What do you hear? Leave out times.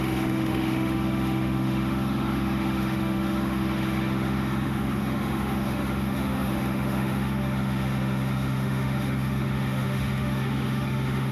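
New Holland 8060 combine harvester's diesel engine running steadily under load as the machine cuts and threshes rice in a paddy field, a constant hum that holds its pitch throughout.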